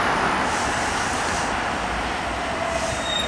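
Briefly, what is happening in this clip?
JR East E233-series electric commuter train running into a station as it slows, a steady rushing of wheels on rail that gradually eases.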